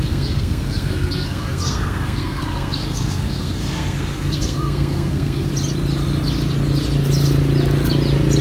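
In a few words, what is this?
birds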